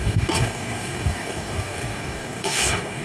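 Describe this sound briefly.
Metal spatula tapping and scraping on an iron tawa as a paratha fries in oil, over a steady sizzle. A few sharp clicks.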